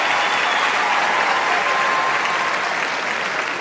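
Theatre audience applauding, easing off slightly toward the end.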